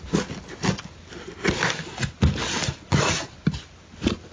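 Folding knife blade slicing through packing tape on a cardboard box, a string of short rasping cuts. A sharp knock near the end is the loudest sound.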